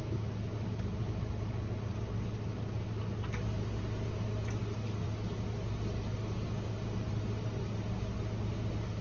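Steady low hum with an even faint hiss, and a couple of faint soft clicks from chewing fried chicken about three and a half and four and a half seconds in.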